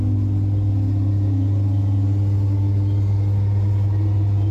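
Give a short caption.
Metro Cammell (MLR) electric multiple unit accelerating away from a station, heard from inside the passenger car.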